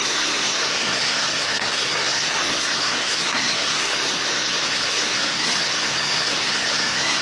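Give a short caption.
Chicken wings simmering in a reducing sauce in a frying pan, a steady sizzling hiss.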